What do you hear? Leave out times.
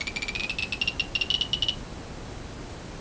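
LEGO Mindstorms NXT motors of a Rubik's cube solving robot whining as they drive the cube mechanism.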